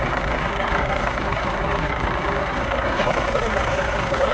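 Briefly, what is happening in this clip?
Heavy construction-vehicle engine sound, dubbed over toy play, running steadily.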